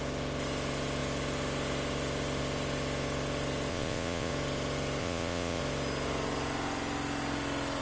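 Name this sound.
washing machine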